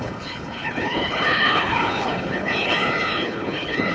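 People shouting and yelling on the field during a play of American football: several long, high-pitched yells that rise and fall in pitch, the loudest about one and a half seconds in and again near three seconds.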